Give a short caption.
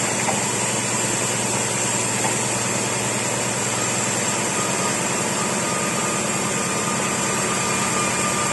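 Chainsaw engine running at a steady speed, with a steady high hiss above it.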